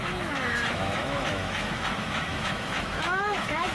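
A young child's high voice babbling briefly, twice, over a steady low background hum and a faint regular ticking.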